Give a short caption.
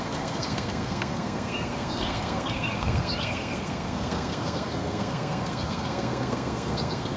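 Scattered light plastic clicks and taps as a distributor cap with its spark plug wires is handled and fitted onto the distributor, over a steady outdoor background hiss.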